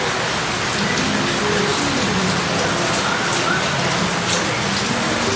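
Steady rain falling, an even hiss with heavy drops ticking sharply close by every so often.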